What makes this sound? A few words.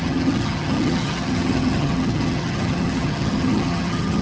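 car engine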